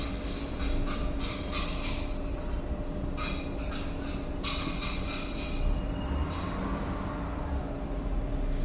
cologne, mainzerstr, altenpflegeheim, küche - dish-washing room
open window of the home of the aged.
recorded june 4, 2008 - project: "hasenbrot - a private sound diary"